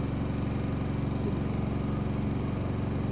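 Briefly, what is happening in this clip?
Cummins diesel engine of a Güleryüz Cobra GM 220-LE city bus idling steadily while the bus stands still, heard from inside the passenger cabin.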